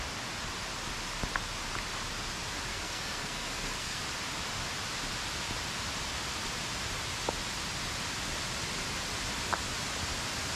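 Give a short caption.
Steady rushing noise, heaviest at the low end, with a few faint clicks.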